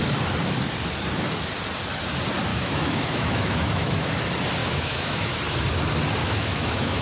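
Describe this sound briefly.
High-pressure spray wand at a self-serve car wash, a steady hiss of water jetting onto a car's body.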